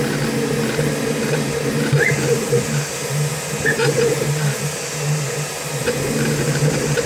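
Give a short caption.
FLSun V400 delta 3D printer printing: its stepper motors hum and whir steadily as the printhead moves.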